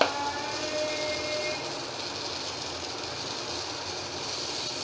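Sooji batter sizzling steadily on a hot iron tawa, with a short metallic clink of the spoon about a quarter second in.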